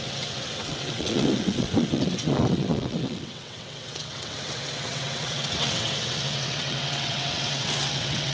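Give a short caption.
Zetor Major CL 80 farm tractor's diesel engine running steadily under load, pulling a seed drill. It grows louder as the tractor comes close, with rough gusts of wind on the microphone at times.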